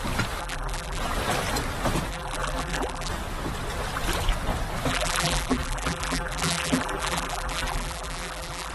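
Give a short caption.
Layered Foley soundscape: waves and wind, a boat at a dock, and rain beginning in the distance, with scattered small knocks and clicks.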